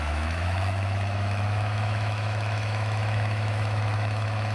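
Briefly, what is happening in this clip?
Farmall tractor's diesel engine pulling hard under load against a weight-transfer sled, a loud steady drone.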